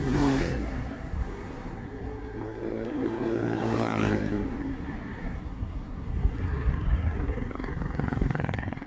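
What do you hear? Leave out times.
Motor scooter running along a road, with engine and wind noise from the ride.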